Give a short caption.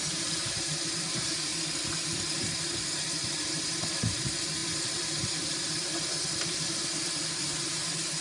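Kitchen faucet running into a stainless steel sink full of soapy water, with a gloved hand swishing through the suds. A few sharp knocks against the sink.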